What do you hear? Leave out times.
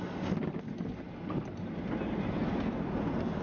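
Passenger jet touching down, heard from inside the cabin.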